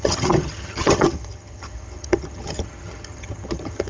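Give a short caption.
Scattered knocks and scrapes from handling arrows at a cardboard box target.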